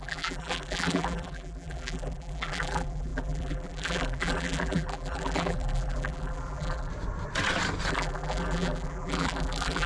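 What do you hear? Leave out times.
Steel shovel blades scraping and digging into dry, stony soil, in quick irregular scrapes and crunches.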